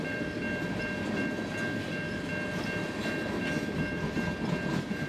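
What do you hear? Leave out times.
Freight train of tank cars rolling past, steel wheels rumbling and clicking over the rails, with a steady high-pitched ringing tone running over the rumble.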